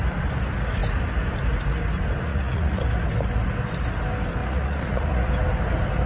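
Steady low outdoor rumble, such as traffic or wind on the microphone, with a faint click about half a second in.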